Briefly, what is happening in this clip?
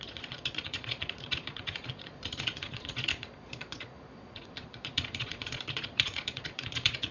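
Continuous typing on an XD75RE ortholinear mechanical keyboard fitted with lubed Gateron Yellow linear switches on 62 g springs and GMK keycaps: a dense, steady stream of keystroke clacks.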